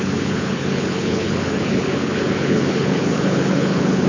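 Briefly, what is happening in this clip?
Sentry 14V-B outdoor warning siren sounding a steady tone during its test.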